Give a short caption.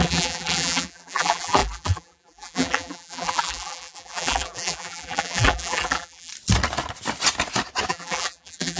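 Plastic shrink wrap being torn off a Magic: The Gathering Commander deck and crinkled: irregular tearing and crackling rustles, broken by a few short pauses.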